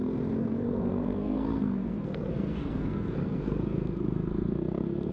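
Motorcycle engine running under way, with wind rumble on the microphone. The engine note dips about two seconds in and then holds steady.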